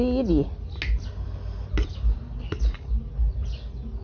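Eating rice with a metal spoon from a ceramic bowl: three sharp clicks about a second apart, with small birds chirping faintly in the background.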